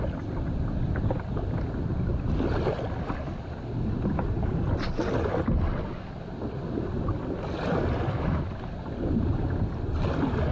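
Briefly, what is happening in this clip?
Current rushing and splashing along a fishing kayak's hull as it drifts down a riffle, with wind buffeting the microphone. Scattered short knocks sound through it.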